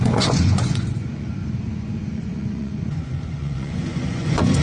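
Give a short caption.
Car engine running at a steady low rumble.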